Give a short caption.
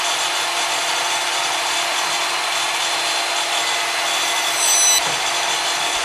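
Craftsman table saw ripping a 2x4 lengthwise, the blade running steadily through the wood as the board is fed along the fence.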